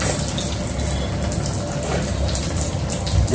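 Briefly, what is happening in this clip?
Light clinks of cutlery and dishes at a meal over a steady hiss.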